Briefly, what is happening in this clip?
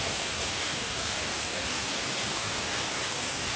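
Waterfall and fast-flowing river water rushing: a loud, steady, even rush with no breaks.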